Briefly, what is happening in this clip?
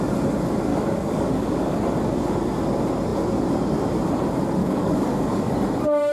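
Diesel locomotive rolling slowly past with its engine droning steadily and its wheels clicking over the rail joints.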